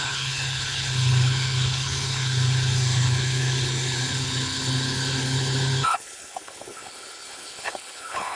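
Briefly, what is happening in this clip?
Handheld angle grinder switched on, spinning up and cutting into the aluminium cover plate over an Audi A2's former fuel tank.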